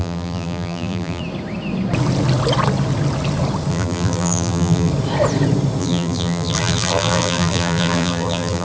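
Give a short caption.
Water splashing and lapping as a man and a capuchin monkey swim through lake water, with birds chirping in the background.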